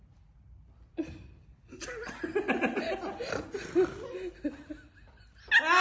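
Laughter starting about two seconds in, then a sudden loud shriek near the end.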